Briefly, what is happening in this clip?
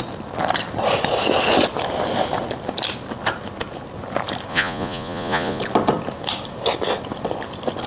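Close-miked chewing and smacking of a person eating rice and braised pork belly with chopsticks.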